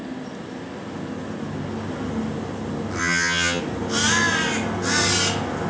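Crows cawing: three harsh caws about a second apart, starting a little past halfway, over a low steady hum.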